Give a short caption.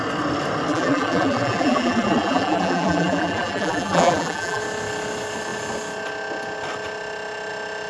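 Model tram running on a model railway track, its small electric motor whirring steadily.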